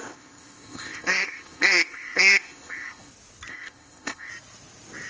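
Three loud duck quacks, each short and falling in pitch, about half a second apart.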